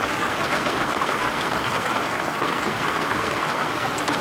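Steady rain, a faint even hiss with scattered drops pattering through it.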